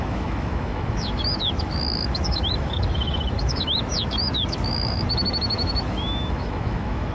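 Small birds chirping in quick short calls, sliding notes and a brief trill, over a steady low rumble of city traffic; the sound cuts off suddenly near the end.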